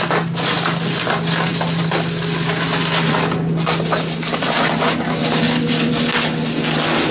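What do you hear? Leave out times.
Sheets of small-bubble plastic bubble wrap crinkling and rustling as they are handled and tucked into place, with irregular sharper crackles.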